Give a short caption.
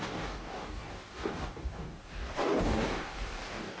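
Catcher in shin guards and gear dropping to his knees on carpet in side-to-side blocking drills.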